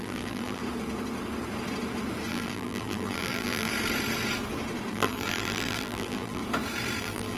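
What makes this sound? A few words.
drill press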